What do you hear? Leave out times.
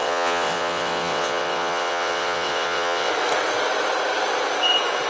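Steady whirring of a radio-controlled Case 90XT skid steer loader's electric drive and hydraulic pump as it works its bucket.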